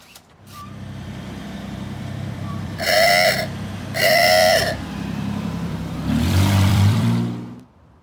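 A 1997 Nissan Pathfinder's V6 engine running, with two honks of its horn about three and four seconds in, then the engine revving up near the end.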